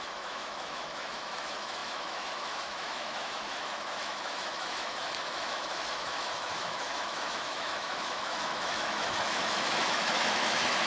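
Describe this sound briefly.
Class 771 diesel locomotive and class 140 electric locomotive, coupled together, rolling past on the rails. The running noise grows steadily louder as they approach and is loudest as they pass.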